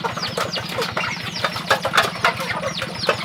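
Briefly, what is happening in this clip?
Domestic chickens clucking and flapping their wings as they crowd a feeder.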